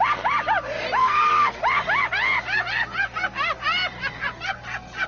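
High-pitched laughter: a long run of repeated 'ha' pulses that quicken and grow fainter toward the end.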